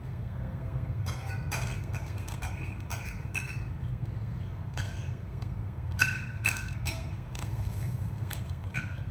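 Cutlery and dishes clinking at irregular intervals, some clinks ringing briefly, mixed with the quick clicking of a 3x3 Rubik's cube being turned, over a steady low hum. The loudest clinks come a little past halfway.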